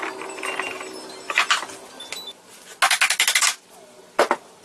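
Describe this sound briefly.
Metal hand tools clicking and clattering against an outboard's trim unit and clamp bracket as it is bolted in.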